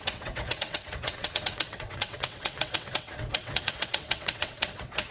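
1947 Royal Quiet De Luxe manual typewriter being typed on at a steady pace: a quick, even run of type-bar strikes, several a second.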